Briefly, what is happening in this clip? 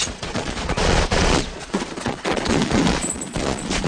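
Film shootout gunfire: a long volley of shots in quick succession from automatic weapons and a pistol, going on almost without a break.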